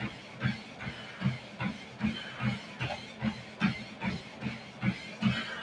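Running footfalls thudding on a Lifepro Swift folding treadmill's belt, evenly spaced at about two and a half steps a second, over a faint steady hiss.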